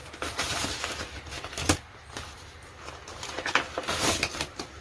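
Paper banknotes rustling as they are handled and slid into a clear plastic zipper pocket, with soft crinkling of the plastic and a light click about two seconds in.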